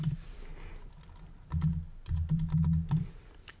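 Typing on a computer keyboard: a key click near the start, then a quick run of keystrokes from about two seconds in, typing a new button label.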